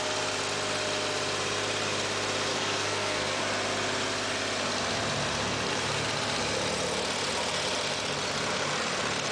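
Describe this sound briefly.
Ingersoll-Rand DD-32 tandem drum roller's diesel engine running steadily, its note shifting a couple of times as the machine is driven.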